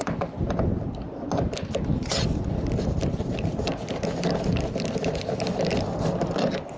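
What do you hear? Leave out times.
Hand screwdriver working screws out of a metal solar-panel mounting bracket on a camper roof: irregular clicks, ticks and metal scraping. A low gusty rumble of wind on the microphone runs underneath.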